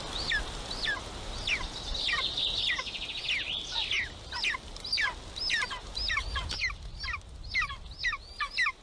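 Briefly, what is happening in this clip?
Golden eagle calling.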